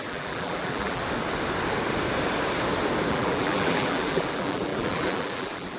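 Ocean waves breaking on a beach, the rush of surf swelling to a peak about three and a half seconds in and then easing, with wind buffeting the microphone.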